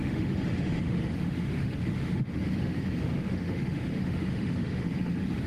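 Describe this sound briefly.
Steady cabin noise inside a Boeing 787-8 airliner descending on approach: an even, low rumble of airflow and engines, with a faint steady whine above it.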